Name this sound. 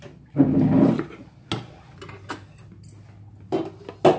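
cutlery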